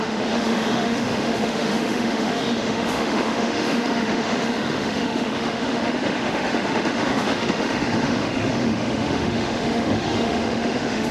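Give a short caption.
BNSF intermodal stack train's cars rolling past at a steady pace, a continuous rumble of wheels on rail with irregular clicks as wheels cross rail joints.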